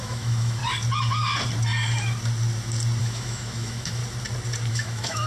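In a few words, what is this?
rooster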